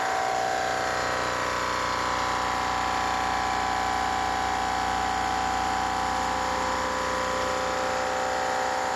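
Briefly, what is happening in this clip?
CNC milling machine running, first with a steady whine.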